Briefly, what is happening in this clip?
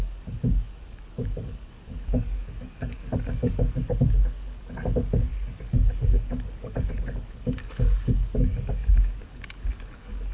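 Water lapping and irregular knocks and bumps on a fishing kayak's hull while a hooked fish is played on a bent rod.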